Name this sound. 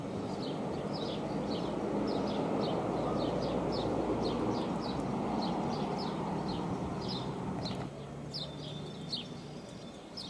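animal chirp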